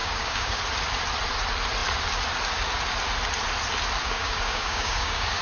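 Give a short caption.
Heavy rain falling steadily, a dense, even hiss with a low rumble underneath.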